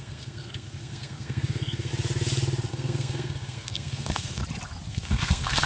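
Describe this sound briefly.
A small engine runs steadily with a fast pulsing hum.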